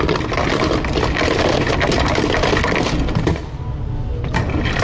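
Ice cubes clattering out of a soda fountain's ice dispenser into a foam cup. The dense rattle fills the first three and a half seconds and ends with a sharper knock. It then eases to a few scattered clicks, with a short burst near the end.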